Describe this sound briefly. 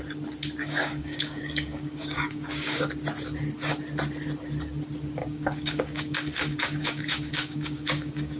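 Close-miked chewing and eating of chicken and biryani rice: irregular wet clicks and crackles, coming thick in clusters, with no words, over a faint steady hum.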